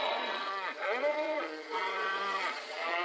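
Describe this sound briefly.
Recorded cattle moos played from a model-train cattle car's built-in sound unit. There are about ten moos in a continuous run, one after another with barely a gap.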